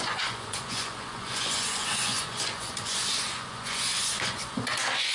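Black cardstock being handled and rubbed by hand: paper sliding and scraping, with a few light taps and a louder rustle near the end.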